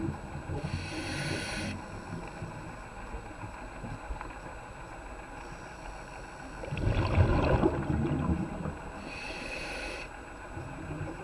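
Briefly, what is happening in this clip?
Scuba diver breathing through a regulator underwater, slow and even. Each breath has a short high hiss of inhalation and a low burst of exhaled bubbles, three breaths in all, over a steady underwater hiss.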